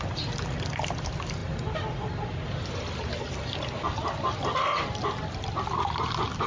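Chickens clucking in a run of short calls from about three and a half seconds in, the loudest about a second later. Under them, coconut milk trickles and splashes as it is poured through a mesh strainer.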